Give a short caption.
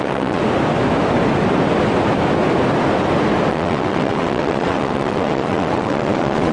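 Atlantic Ocean surf breaking and washing up the beach, a steady rushing that swells gently now and then.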